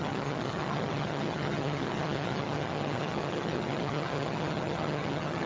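Waterfall: a steady, unbroken rush of heavy falling water close by.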